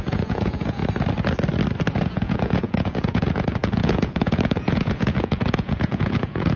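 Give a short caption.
Fireworks finale barrage.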